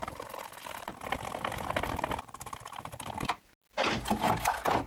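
Mostly near silence, with faint clicks and knocks of the plastic battery-charger case being handled and screwed back together with a hand screwdriver; a cluster of sharper clicks comes near the end.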